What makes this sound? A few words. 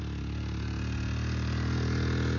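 ATV engine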